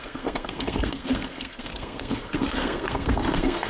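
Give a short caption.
Mountain bike rolling down a rocky, dusty trail: tyres crunching over dirt and loose stones, with a constant clatter of sharp knocks and rattles as the bike bounces over rocks.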